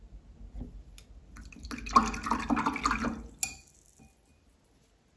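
Paintbrush being rinsed in a glass jar of water to clear out the red gouache: swishing and clinking for about two seconds, ending with a sharp tap that briefly rings, about three and a half seconds in.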